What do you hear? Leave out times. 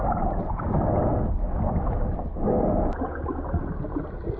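Muffled underwater rushing and sloshing picked up by a free-diver's camera as he swims and moves his arms, swelling and fading several times.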